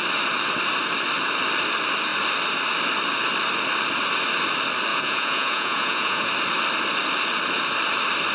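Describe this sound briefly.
Small canister gas stove burning under a metal camping mug: a steady, unbroken hiss of the burner flame with no change in level.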